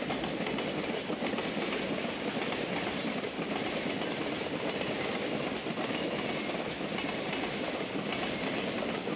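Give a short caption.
Container freight train's flat wagons rolling steadily past, wheels clattering over the rail joints.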